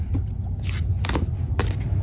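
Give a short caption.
Tarot cards being handled: a string of light snaps, flicks and slides as cards are drawn off the tops of the decks and laid down on a cloth-covered table, over a steady low hum.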